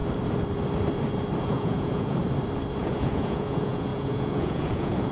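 Motorcycle fitted with a new aftermarket exhaust cruising at a steady speed, its engine running evenly under road and wind noise.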